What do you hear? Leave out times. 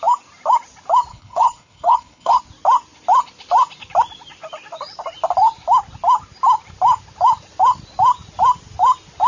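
A bird calling.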